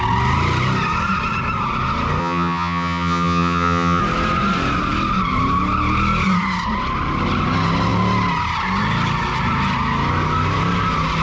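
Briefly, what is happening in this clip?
Car tyres squealing without a break as a car spins donuts, the squeal's pitch wavering.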